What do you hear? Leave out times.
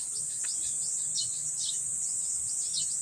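Outdoor ambience: a steady high-pitched insect buzz.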